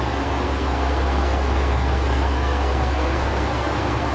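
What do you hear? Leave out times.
Ibara Railway IRT355 diesel railcar's engine idling while the railcar stands in the station: a steady low hum that does not rise or fall.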